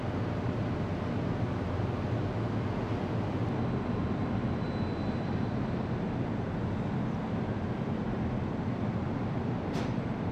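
Steady hum and rumble of assembly-plant machinery at a car final-inspection line, with a single sharp click about nine and a half seconds in.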